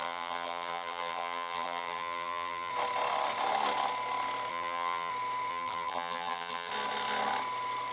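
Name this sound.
milling machine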